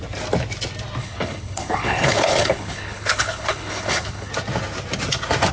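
Hands working plastic and rubber parts loose on top of a Mercedes M117 V8 engine: scattered clicks, knocks and rubbing, with the loudest cluster of knocks about two and a half seconds in.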